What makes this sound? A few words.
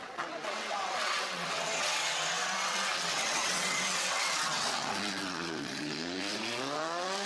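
rally car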